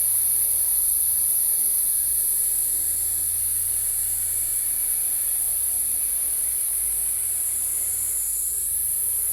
獅頭山公園, Jinshan District, New Taipei City - Cicadas cry
Cicadas cry, Mower noise
Sony PCM D50+ Soundman OKM II
Jinshan District, New Taipei City, Taiwan, 11 July 2012, ~09:00